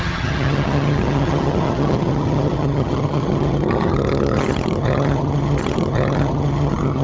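Supermoto motorcycle engine running steadily under way, heard from the rider's camera with heavy wind rumble on the microphone. A few brief rushes of hiss come in the second half.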